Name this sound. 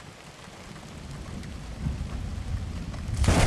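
thunderstorm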